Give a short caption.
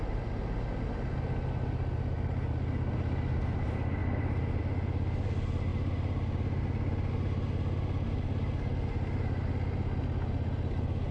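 Triumph Scrambler 900's parallel-twin engine running under way on the road, its low note swelling and easing several times with the throttle, with steady road and wind rush over it.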